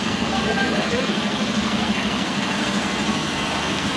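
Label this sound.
bus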